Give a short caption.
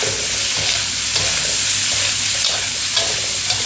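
Pork belly slices, pineapple and vegetables sizzling in a hot wok while a metal spatula stirs and tosses them.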